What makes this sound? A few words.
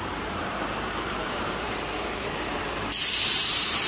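spray gun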